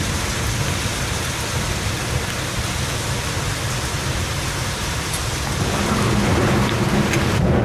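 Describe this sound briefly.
Steady rain falling in a thunderstorm.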